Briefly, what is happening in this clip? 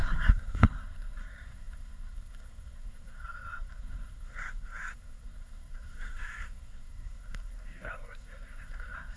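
A spinning reel whirring in short runs as line is wound back in on a hooked bluefin tuna, over a steady rumble of wind on the microphone.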